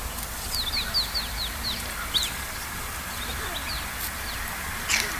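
Short, high, falling squeaks from a small animal: a quick run of about seven, then a few scattered ones.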